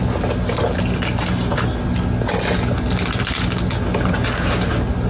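Light clicking and rustling of trading cards and cardboard and plastic packaging being handled, with a quick run of clicks about two and a half seconds in, over a steady low hum.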